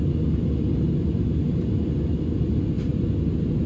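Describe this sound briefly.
Steady low rumble inside an Airbus A320-216's cabin in flight: its CFM56 turbofan engines and the airflow over the fuselage.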